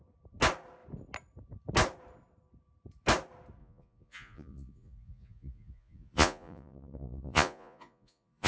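Sig Sauer 1911 pistol firing .45 Auto 230-grain full metal jacket rounds one-handed: seven loud shots, roughly one a second, with a pause of about three seconds midway and a weaker bang about four seconds in.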